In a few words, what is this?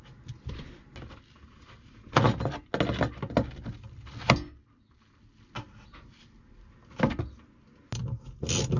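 plumbing fittings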